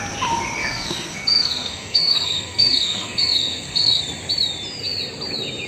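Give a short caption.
Forest birdsong: scattered short chirps.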